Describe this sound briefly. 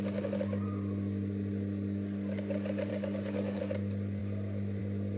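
Sewing machine stitching bias binding onto the edge of a tablecloth: a steady motor hum under fast, even runs of needle strokes.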